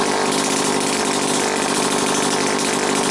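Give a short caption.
Small air-cooled single-cylinder engine running steadily at a constant speed, held there by its mechanical flyweight governor, while it warms up.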